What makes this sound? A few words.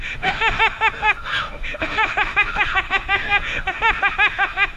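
laughter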